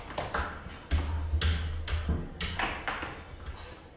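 A cat's paws and claws tapping and scrabbling against window glass and the window frame as it hangs on and tries to climb in: a series of irregular sharp taps with a low thump about a second in.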